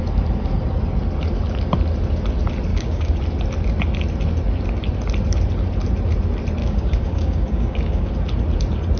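A tabby cat eating wet cat food from a ceramic bowl: steady chewing and licking, with many small irregular clicks.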